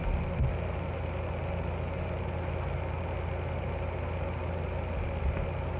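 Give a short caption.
A steady low background hum.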